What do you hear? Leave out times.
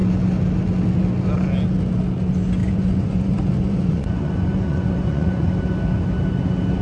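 Steady cabin noise of a passenger jet in descent.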